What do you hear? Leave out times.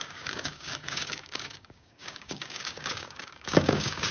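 Parchment paper crinkling under hands that knead and stretch a lump of slime, in irregular bursts.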